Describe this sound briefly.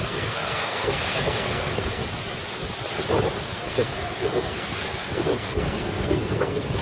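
Wind buffeting the microphone over the wash of waves.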